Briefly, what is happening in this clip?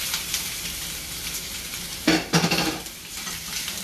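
Shredded carne seca sizzling as it fries with golden onions in a stainless steel frying pan, stirred and scraped with a silicone spatula.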